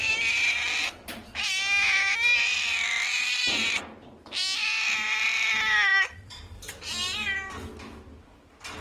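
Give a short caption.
A seal-point longhaired cat meowing and yowling loudly, again and again.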